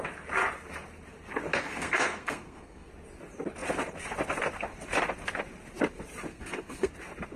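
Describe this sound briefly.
Large sheet of carbon-fibre vinyl wrap film rustling and crinkling as it is handled and laid over a car roof.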